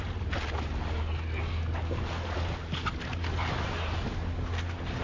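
Fishing boat's engine running steadily with a low hum, while wind buffets the microphone and sea water splashes now and then.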